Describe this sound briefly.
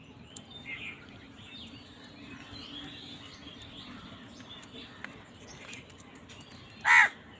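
House crows cawing now and then as a flock feeds on scraps, several separate calls with one short, loud caw late on.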